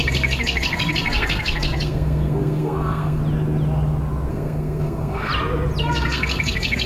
Richview Ave, Toronto, ON, Canada - Cardinal Singing on Sunny Day
Cardinal singing on a sunny day on a quiet street.
Ontario, Canada